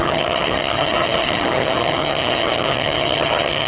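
Electric hand mixer running at a steady whine, its beaters whisking a batter of eggs, sugar and vanilla extract in a bowl.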